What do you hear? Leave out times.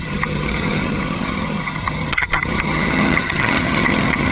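Dirt bike engine heard up close from the bike, revving up and down as the rider works the throttle.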